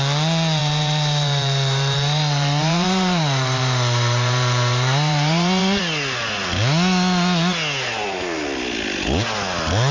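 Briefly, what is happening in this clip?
Stihl MS 261 two-stroke chainsaw cutting into a tree trunk at full throttle.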